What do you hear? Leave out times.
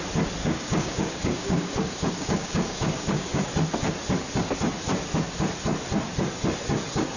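GWR steam locomotive working steadily.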